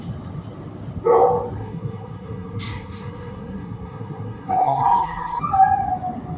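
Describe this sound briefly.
Dogs in shelter kennels.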